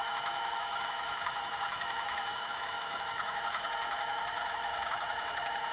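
Bench milling machine's gear-driven spindle running steadily: a constant whine with a fast rattle of ticks through it.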